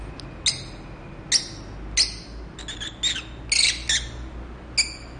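Peach-faced lovebirds chirping: about ten short, sharp, high-pitched chirps at uneven intervals, with a quick run of them around the middle.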